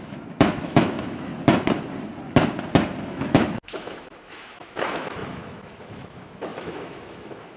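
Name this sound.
fireworks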